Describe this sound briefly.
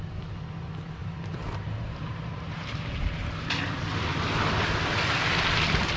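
Toyota FJ Cruiser's 4.0-litre V6 running steadily at low revs as the vehicle crawls through muddy ruts.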